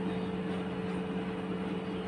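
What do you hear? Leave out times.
Steady mechanical hum from a running household appliance or fan, with a few faint soft taps.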